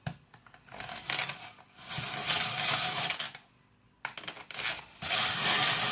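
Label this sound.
blender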